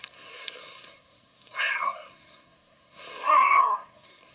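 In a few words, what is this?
cat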